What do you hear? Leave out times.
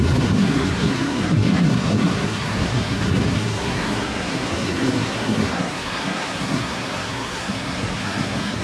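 Steady rain falling on a pitched tarp and the surrounding lawn, a constant hiss.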